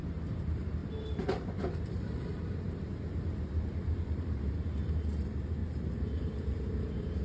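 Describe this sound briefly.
Busy road traffic running steadily.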